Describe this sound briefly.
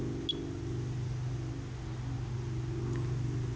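Monitor 4 Geiger counter chirping.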